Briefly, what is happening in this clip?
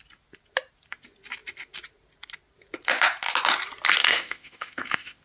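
Hands handling small plastic toys and crinkly packaging: scattered light clicks and rustles.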